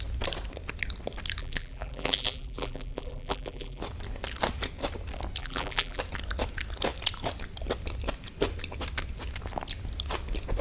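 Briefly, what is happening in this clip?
Close-miked eating: chewing, biting and crunching with many wet mouth clicks and smacks, over a steady low hum.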